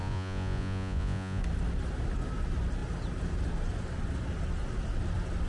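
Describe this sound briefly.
Downtown street ambience: a steady rumble of city traffic.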